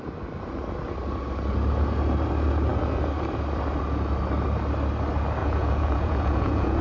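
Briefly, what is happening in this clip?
A motorcycle engine running steadily as it is ridden along a road, with wind and road noise.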